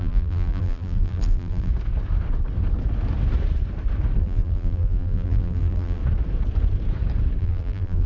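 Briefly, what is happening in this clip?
Wind rushing over a helmet-mounted GoPro HERO4's microphone on a fast downhill mountain bike run: a loud, steady, low rumble, with the tyres and bike rattling over loose dirt mixed in.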